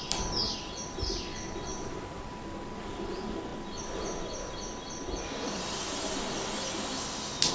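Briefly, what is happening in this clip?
Birds.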